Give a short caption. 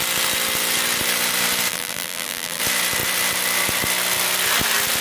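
Corded hammer drill boring a hole into a plastered wall for a TV wall-mount bracket.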